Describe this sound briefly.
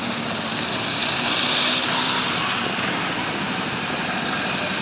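Motorcycles riding past one after another in a group ride, their engines running steadily.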